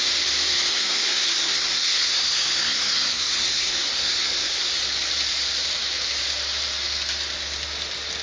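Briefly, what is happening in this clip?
N gauge model of a 115 series electric train running along the track.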